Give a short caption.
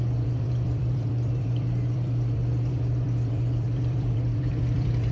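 Reef aquarium water circulating: water pouring and trickling steadily over a constant low hum, unchanging throughout.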